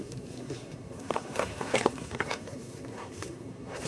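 A few faint, short clicks and taps of small objects being handled, clustered about a second in, over a low steady background hum.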